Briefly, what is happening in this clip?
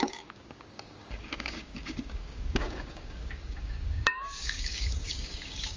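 Hatchet chopping and splitting firewood on a wooden stump, many quick knocks.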